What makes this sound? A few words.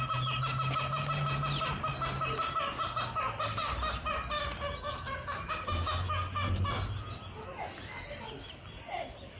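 bird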